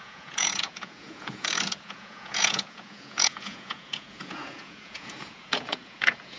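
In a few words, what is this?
ratchet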